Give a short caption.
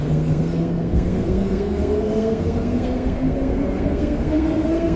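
An 81-717 metro train pulling away from a station, heard from inside the car.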